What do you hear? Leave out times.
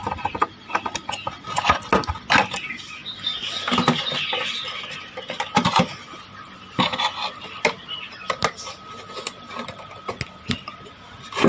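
Irregular clicks and knocks of hands handling an amplifier's circuit boards and plastic connectors.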